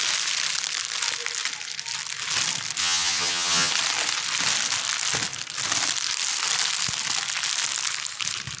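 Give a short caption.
Thin plastic bags being crumpled and rustled continuously.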